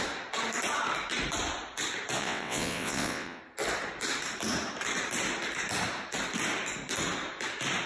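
Tap shoes striking a wooden studio floor as a tap dancer works through a step: a quick, uneven run of sharp taps, some louder than others, several a second.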